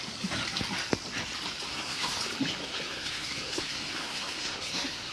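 Water trickling from a garden tap while a dog licks and drinks at the spout, with small lapping sounds and splashes over the steady trickle.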